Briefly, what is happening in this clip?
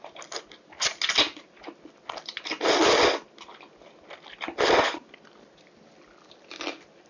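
Close-miked eating of instant ramen.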